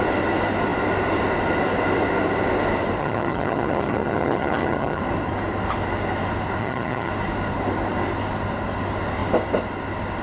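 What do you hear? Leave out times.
Electric commuter train running, heard from the driver's cab: steady motor and wheel noise, with several sharp clacks as the wheels cross rail joints and points.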